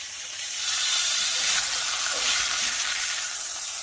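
Flour-dredged chicken breast cutlets frying in butter and oil in a stainless steel skillet: a steady sizzle that grows louder about half a second in.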